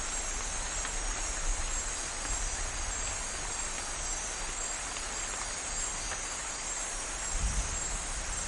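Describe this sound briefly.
Steady heavy rain in a rainforest at night.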